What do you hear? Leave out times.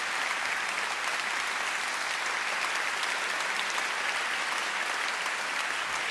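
Concert audience applauding: a few scattered claps.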